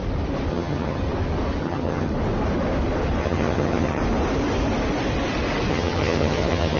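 Freight cars of a long mixed freight train (tank cars, covered hoppers, boxcar) rolling past at speed: a loud, steady rumble and clatter of steel wheels on the rails.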